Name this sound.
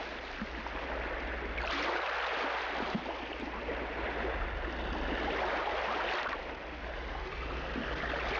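waves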